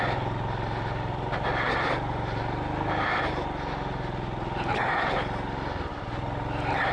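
Heavy breathing into the helmet microphone, one breath about every one and a half to two seconds, over the Royal Enfield Himalayan's single-cylinder engine running steadily underneath. A short voiced grunt comes near the end.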